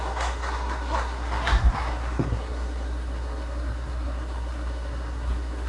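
Steady electrical mains hum on the microphone's sound feed, with a couple of faint low thumps about one and a half seconds in.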